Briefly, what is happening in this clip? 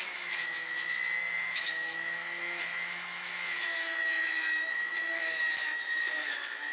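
Electric juicer motor running with a steady high whine and low hum while vegetables are pushed down its feed chute with the pusher.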